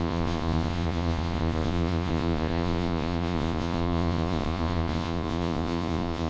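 Inside a Yutong ZK6180HGC articulated bus on the move: a steady low rumble of the engine and the road.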